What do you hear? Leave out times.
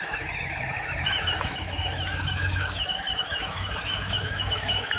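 MN99S 4WD RC car's electric motor and gears whining as it drives on asphalt, the whine rising and falling in pitch as it speeds up and slows, over the hiss of its small tyres on the pavement.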